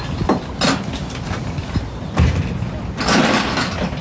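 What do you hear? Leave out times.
Metal mixing tins, bar tools and glassware being handled on a bar top: scattered clinks and knocks, one short ringing clink, with a few brief stretches of hiss.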